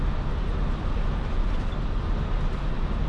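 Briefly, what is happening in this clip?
A 2010 IC FE school bus's MaxxForce DT inline-six diesel engine running at a steady cruise under way, with a continuous low hum over road and tyre noise.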